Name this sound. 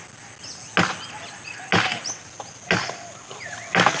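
knocks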